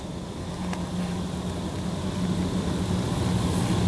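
A faint steady low hum over a background hiss, slowly growing louder, with a couple of faint clicks.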